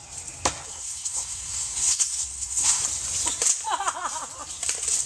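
Dry branches and brush crackling and rustling as a tree stump is wrenched and broken by hand, with one sharp knock of wood a little under half a second in. A brief series of quick pitched calls about three and a half seconds in.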